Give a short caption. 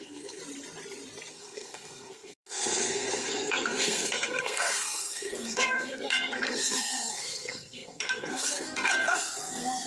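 Metal ladle stirring mutton in an aluminium cooking pot, scraping and clinking against the pot's sides while the meat sizzles.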